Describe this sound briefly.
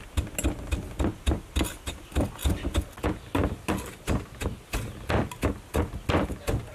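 Pestle pounding in an earthenware mortar.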